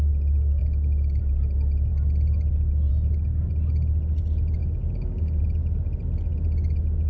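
Coach engine running in a steady low rumble, heard from inside the passenger cabin as the bus moves slowly. Faint, repeated high-pitched chirps sound above it.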